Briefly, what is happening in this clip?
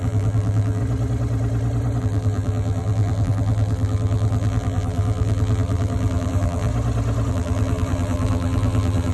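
Outboard motor idling steadily out of the water, cooled by a hose fed from a homemade barrel-and-pump water supply.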